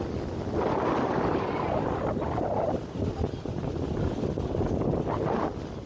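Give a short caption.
Wind buffeting the microphone over water rushing past the hull and the steady run of a motor boat under way, swelling in louder gusts a few times.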